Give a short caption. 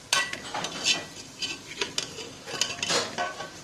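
Metal spatula scraping and knocking against a metal cooking pot as chicken, cabbage and green peppers are stirred, in irregular strokes with brief metallic rings. Under it, a low sizzle of the food frying over a low flame.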